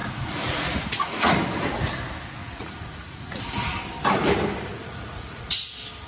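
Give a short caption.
Thermoforming machine running through its cycle.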